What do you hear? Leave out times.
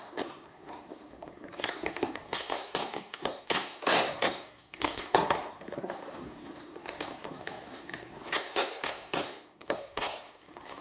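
Hands opening a plastic-and-cardboard retail box: peeling off tape tabs and working the clear plastic cover.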